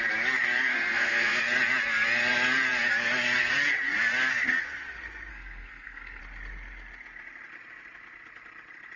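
Dirt bike engine revving hard under load for about five seconds, its pitch wavering up and down. It then drops off sharply to a quieter, low rumbling run.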